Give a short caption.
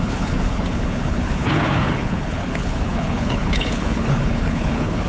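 Steady low background din.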